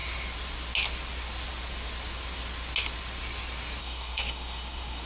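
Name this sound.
computer mouse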